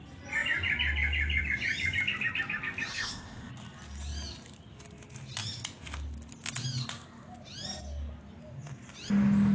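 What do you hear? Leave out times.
Small birds chirping over and over.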